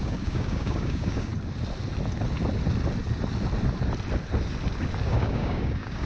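Wind buffeting a GoPro's microphone as a mountain bike rolls along a dirt track, mixed with the steady rumble and jolting rattle of the tyres and bike over the rough ground.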